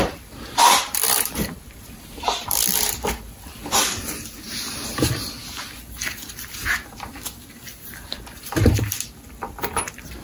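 Ratchet wrench and socket being worked on a nut under the engine while the oil is being drained: faint, irregular clicks and scrapes, with a louder knock about eight and a half seconds in.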